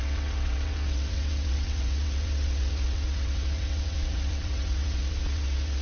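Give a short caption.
Steady static hiss with a low electrical hum from an outdoor livecam's audio feed, unchanging throughout.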